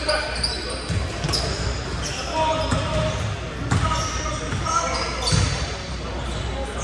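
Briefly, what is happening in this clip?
Basketball game on a hardwood gym court: a ball bouncing and dribbling, sneakers squeaking and players calling out, all echoing in the large hall.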